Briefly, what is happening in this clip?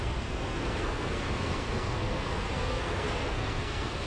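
Ocean surf washing onto a beach, its hiss swelling and fading several times as waves come in, under a steady low rumble of wind buffeting the microphone.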